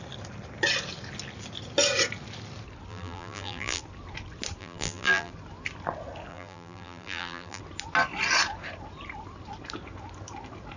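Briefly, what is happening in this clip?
Chicken gizzards and liver in a thick masala being stirred in a kadai, with scattered sharp clicks and scrapes of the spatula against the pan.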